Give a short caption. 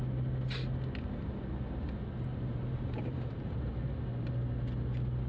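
Steady car-cabin noise while driving at low speed: a low engine and road hum over even tyre noise.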